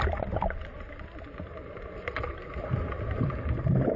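Water splashing and churning, with a few sharp knocks in the first second, then a quieter rushing that swells again and cuts off suddenly near the end.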